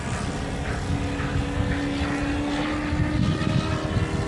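The OS FS40 four-stroke glow engine of a radio-controlled powered glider droning steadily as it flies high overhead, with low rumbles of wind on the microphone.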